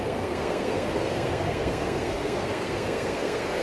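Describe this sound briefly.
Ocean surf washing onto a sandy beach: a steady, unbroken rush of breaking waves.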